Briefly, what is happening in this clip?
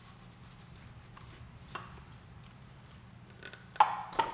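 Metal clinking and rattling as a Porsche M96 engine's bearing carrier, with pistons, connecting rods and loose timing chains hanging from it, is lifted out of the case half.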